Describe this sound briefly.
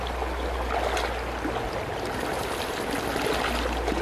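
Shallow, rocky river water flowing, with splashing as an Australian shepherd wades through it.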